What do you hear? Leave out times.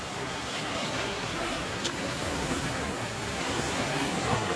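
Ocean surf washing and breaking against a lava-rock shore, a steady rushing that eases off briefly mid-way and swells again, with wind on the microphone.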